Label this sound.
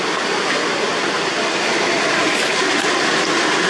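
ambient noise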